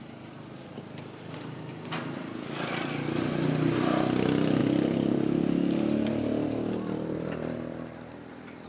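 A motor vehicle's engine passes by: it swells from about three seconds in, is loudest in the middle and fades away near the end. Underneath is the sizzle of meat on a street grill, with a sharp metal click about two seconds in.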